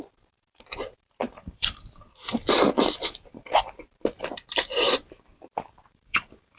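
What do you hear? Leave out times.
A person eating a large squid in spicy sambal: wet, sticky mouth clicks and smacks as the rubbery flesh is bitten and chewed, in short scattered bursts.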